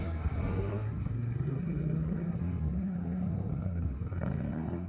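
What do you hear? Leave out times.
Quad ATV engines running hard in thick mud, the pitch climbing and falling over and over as the throttle is worked.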